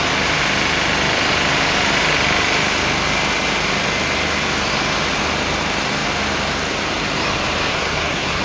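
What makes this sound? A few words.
truck engine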